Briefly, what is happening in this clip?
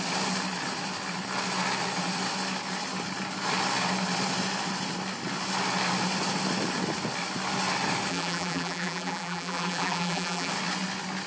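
Small electric drum-type concrete mixer running.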